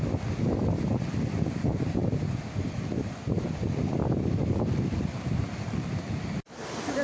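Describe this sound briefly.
Gusting storm wind of Cyclone Bulbul buffeting the microphone over rough surf breaking against the sea wall, rising and easing in repeated gusts.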